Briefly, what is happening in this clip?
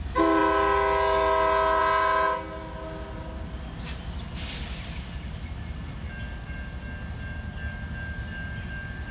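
Freight locomotive's multi-chime air horn sounding two blasts as the train approaches the crossing.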